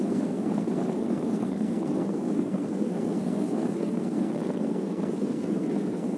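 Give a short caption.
Steady cabin noise of a jet airliner moving along the runway: engine noise and rushing air heard inside the cabin as a low, even rumble.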